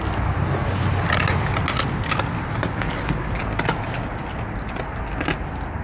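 Blue Bay Shepherd dog chewing the last scraps of a raw turkey carcass: a handful of sharp crunches, the loudest clustered about a second in and a few more scattered after.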